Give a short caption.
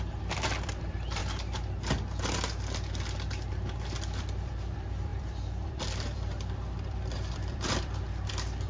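A hot foil pan of just-broiled fish crackling and ticking.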